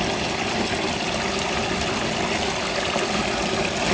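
Water trickling steadily in a small, shallow irrigation ditch.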